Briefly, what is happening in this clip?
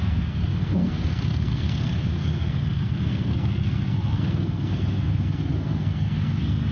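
A cordless drill's motor running steadily at speed, spinning the saw-blade axial flux alternator, with a low hum and a faint high whine.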